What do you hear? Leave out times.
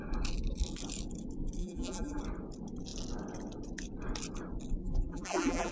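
Scattered small clicks, taps and rustles of fishing tackle being handled in a kayak.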